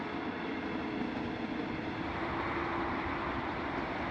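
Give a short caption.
Electric locomotive and double-deck passenger coaches rolling past on the rails.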